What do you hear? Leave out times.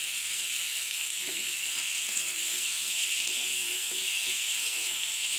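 Onion masala and snakehead fish frying in mustard oil in a metal wok, sizzling steadily while a metal spatula stirs and scrapes, with frequent clicks and scrapes against the pan.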